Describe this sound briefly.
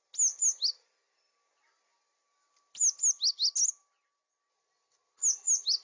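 Cinereous tit (gelatik batu) singing.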